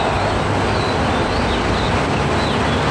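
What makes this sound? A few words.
outdoor ambience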